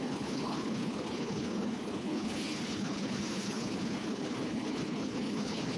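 Mineral-water bottling line running: a steady machine hum from the conveyors and machines, with brief hisses about two and a half and three and a half seconds in.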